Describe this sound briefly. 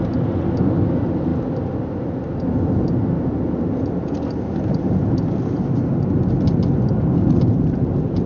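Steady engine and tyre noise of a car driving along a road, heard from inside the cabin, with occasional faint clicks and ticks over the low rumble.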